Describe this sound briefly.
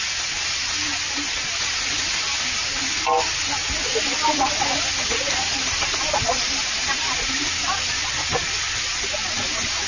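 Food sizzling as it cooks: a steady hiss.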